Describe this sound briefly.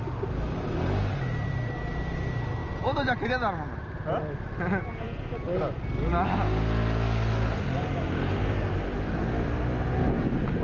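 Street traffic heard from a motor scooter.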